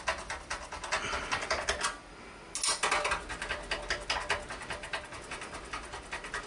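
Screwdriver driving a screw into a hard drive in a metal server drive cage, giving a run of small clicks and ticks. There is one sharper metallic click about two and a half seconds in.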